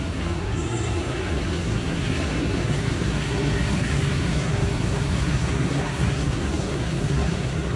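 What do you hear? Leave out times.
Road traffic.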